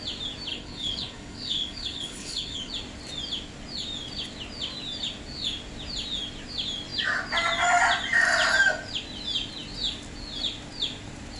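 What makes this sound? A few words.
rooster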